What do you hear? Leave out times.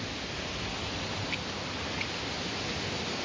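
Steady rushing hiss of a stream flowing over a low weir, with wind buffeting the microphone.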